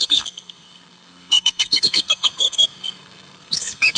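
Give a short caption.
Bald eagle giving repeated chattering calls.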